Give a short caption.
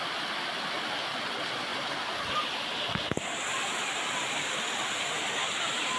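Waterfall water rushing and splashing down a rock face into a shallow pool.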